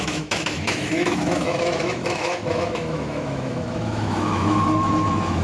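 A car engine revving hard, its pitch wavering up and down, with a few sharp cracks between half a second and half a second in.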